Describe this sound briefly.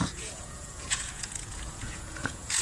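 Kittens making small sounds: scattered light clicks and crunches.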